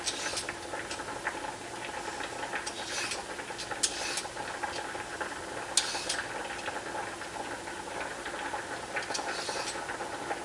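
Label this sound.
vegetable peeler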